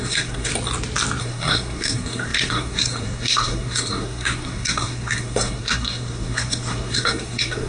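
Close-miked chewing of pizza: quiet, crisp mouth clicks and small crunches, about two or three a second, one louder crunch about three seconds in.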